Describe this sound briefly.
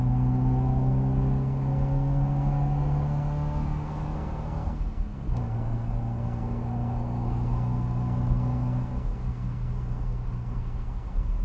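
Alfa Romeo Giulia 1300 TI's twin-cam four-cylinder engine heard from inside the cabin while driving.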